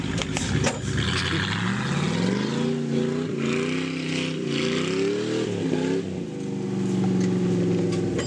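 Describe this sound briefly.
Pickup truck engines revving hard, the pitch climbing and dropping again and again as the lifted 4x4s spin through gravel and mud.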